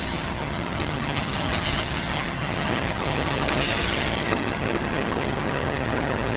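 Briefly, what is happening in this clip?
Class 37 diesel-electric locomotive running light engine, its English Electric V12 diesel engine running steadily as it passes, with the sound of its wheels on the track.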